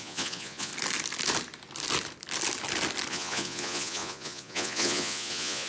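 Thin clear plastic protective cover crinkling as it is pulled off a rolled diamond painting canvas. The crackles are irregular, the sharpest about a second in, and they thin out near the end.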